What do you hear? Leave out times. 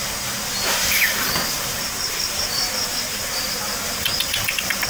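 Insects chirping steadily in the background, a high, evenly pulsing trill.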